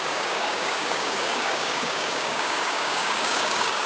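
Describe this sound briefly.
A stream running steadily throughout.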